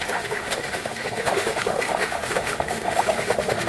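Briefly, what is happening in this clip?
A hand swishing and scrubbing a muddy plastic toy lobster in a tub of soapy water.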